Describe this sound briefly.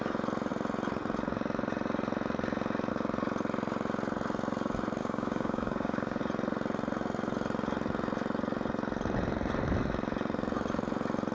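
Small air-cooled petrol engine of a walk-behind motor hoe running steadily while its rotating tines cut through the soil between crop rows.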